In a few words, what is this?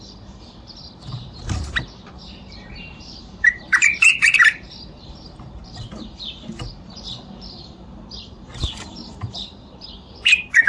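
bulbul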